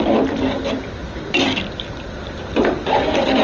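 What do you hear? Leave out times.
Metal ladle stirring a large pot of thin, watery biryani masala, the liquid sloshing and swishing in two spells.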